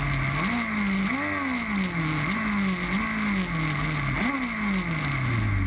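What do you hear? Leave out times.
Formula Jedi single-seater's motorcycle engine heard from the cockpit.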